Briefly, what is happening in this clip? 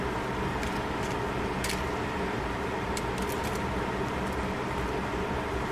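A few light clicks and taps from chopsticks stirring vegetables in a foil tray.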